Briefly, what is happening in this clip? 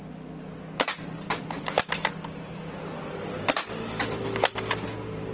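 Spring-powered plastic airsoft M4 replica being cocked and fired again and again: sharp plastic clicks and snaps at irregular intervals, with a steady low hum underneath.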